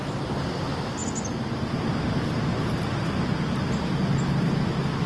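Steady outdoor background noise with a low rumble, with a quick run of four short high chirps about a second in.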